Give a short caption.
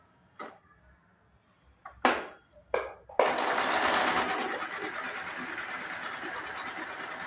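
Small electric sewing machine stitching a straight seam along a fabric tuck.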